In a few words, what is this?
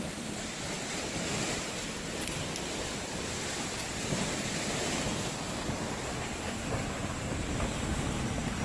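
waves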